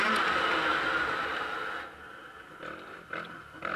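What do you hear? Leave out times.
Yamaha YZ125 two-stroke motocross engine at race pace, heard from on the bike, its pitch rising and falling with the throttle.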